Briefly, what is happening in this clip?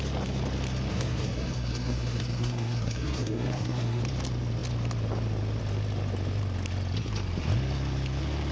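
Off-road vehicle engine running steadily as it drives a rough dirt trail, with wind buffeting the microphone and many short rattles and knocks from the bumpy ride.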